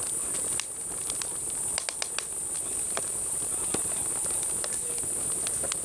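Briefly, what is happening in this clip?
Wood fire of stacked kindling crackling in a steel fire basket.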